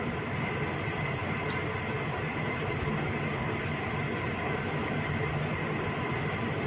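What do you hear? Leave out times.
Steady hum and whirr of a motor-driven appliance, with a faint whine on top, and a few faint crunches as snack puffs are chewed.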